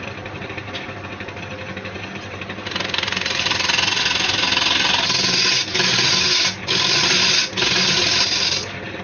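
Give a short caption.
Burt wood lathe turning a bark-covered log while a gouge roughs it down.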